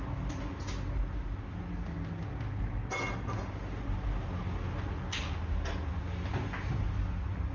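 Kitchen handling sounds: a few sharp knocks and clicks of things being picked up and set down at the counter and cupboard. The loudest comes about two and a half seconds in and another about five seconds in, over a low steady rumble.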